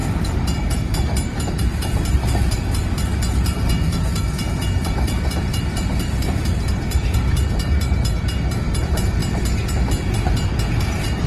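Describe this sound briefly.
Freight train of covered hopper cars rolling past at close range: a steady, heavy rumble of steel wheels on rail that carries on without a break.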